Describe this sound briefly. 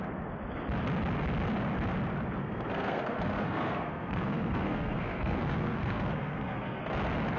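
A loud, continuous barrage of daytime firecrackers bursting overhead, the bangs so dense they run together without a break.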